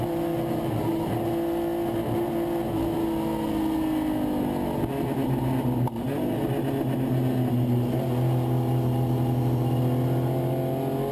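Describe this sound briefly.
1972 Triumph GT6 race car's straight-six engine heard from inside the cockpit under hard racing use.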